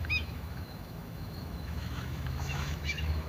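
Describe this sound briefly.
A faint, steady low background rumble.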